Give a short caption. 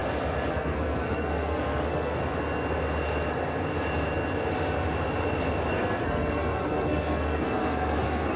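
EMD diesel-electric freight locomotives and their cars rolling slowly past, a heavy steady engine rumble under a high steady whine.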